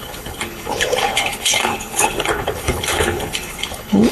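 Irregular small clicks and rattles of metal fan parts as a ceiling fan's hanger is worked up into its mounting bracket.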